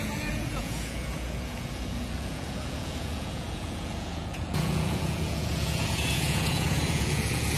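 Street noise with motor vehicle engines running. About halfway through the sound changes suddenly and a louder engine runs close by, steady and low with a fine regular pulse.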